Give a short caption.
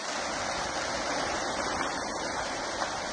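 Thousands of racing pigeons taking off at once from the opened crates of transport trailers, their wings making a steady rushing sound like a waterfall.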